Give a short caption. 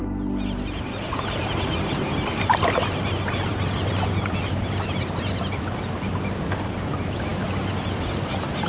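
Birds calling over a steady low hum and a wash of noise, with a few sharp clicks.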